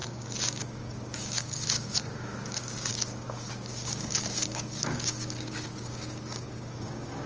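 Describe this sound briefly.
Fingertips and nails brushing and rustling the petals of a bouquet of fresh flowers, soft crinkly rustles coming and going in short bursts, over a faint low hum.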